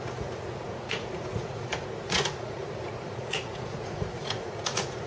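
Plastic clips of a Dell XPS 17 (L702x) laptop's screen bezel snapping loose as the bezel is pried off the display: a string of sharp little snaps at irregular intervals, a couple of them in quick pairs.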